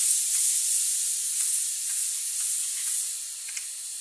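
Compressed air hissing out of the end of a thin 3.5 mm silicone (polysiloxane) hose, with a few faint ticks as the hose whips about. The hiss fades steadily as the flow dies down and the hose settles to rest.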